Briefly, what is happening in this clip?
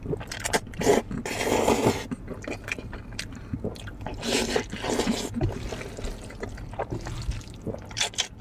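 A person slurping noodles up close.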